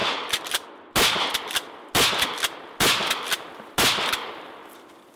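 Pump-action 12-gauge shotgun firing #4 buckshot: five shots about a second apart, each followed by the quick clack-clack of the pump being racked to chamber the next shell. The last shot's echo dies away over about a second and a half.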